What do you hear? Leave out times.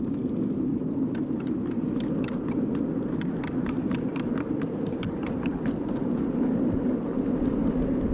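Miniature railway locomotive running steadily with a continuous engine hum.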